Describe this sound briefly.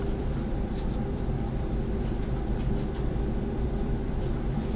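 A pen scratching across paper as straight lines are drawn along a ruler.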